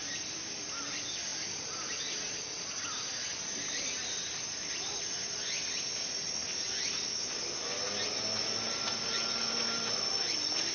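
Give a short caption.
Outdoor chorus of singing insects.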